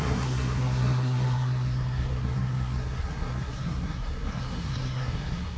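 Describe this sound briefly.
Semi-truck's diesel engine running at low revs, heard from inside the cab while the truck creeps along.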